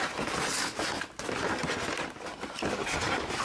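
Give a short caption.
Cardboard collection box with a plastic window being handled close to the microphone: a run of crackles, rustles and small clicks.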